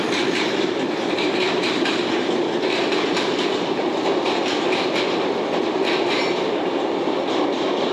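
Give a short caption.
JR EF65 electric locomotive hauling four flatcars loaded with rails, running close by.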